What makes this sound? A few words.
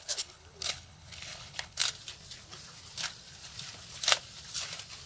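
rustling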